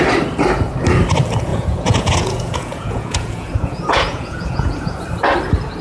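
Soft, scattered rustles and taps close to the microphone over a faint outdoor background.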